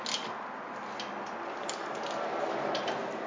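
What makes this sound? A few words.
ratchet wrench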